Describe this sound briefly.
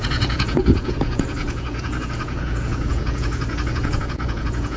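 A dog panting steadily.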